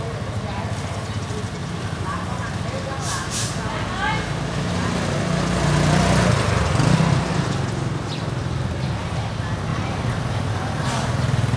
Soundscapes > Urban
Traffic Suburbs HoChiMinhCity Nov2014 NK
A recording from the suburbs of Ho Chi Minh City in Vietnam in November, 2014. Passing motorbikes and tuk-tuks can be heard, along with the sound of distant chatter and birdsong. Recorded on a Tascam DR-40. 16-bit PCM.
Motorbike, Birds, Engine, City, Asia, Suburbs, Tuk-Tuk, Ho-Chi-Minh, Vietnam, Traffic, Street, Ride